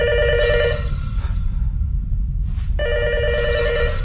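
Telephone ringing: two rings of a little over a second each, about three seconds apart, over a low steady rumble.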